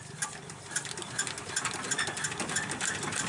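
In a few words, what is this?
water pump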